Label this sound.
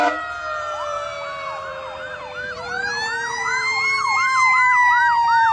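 fire truck siren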